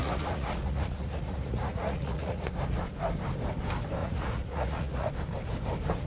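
Whiteboard eraser wiping marker off a whiteboard: a run of faint, quick rubbing strokes.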